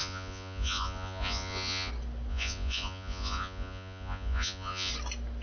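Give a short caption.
A person chewing food close to the microphone: irregular soft wet clicks and crunches from the mouth, a little louder a few times, over a faint steady low hum.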